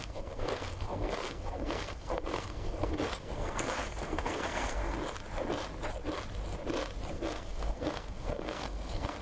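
Close-miked crunchy chewing of a mouthful of black seeds, in a steady rhythm of about two chews a second, with a spoon scraping through the seeds in a metal tray partway through.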